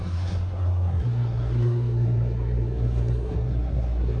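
Boat engine running steadily, its pitch stepping up about a second in as it revs higher, then holding there.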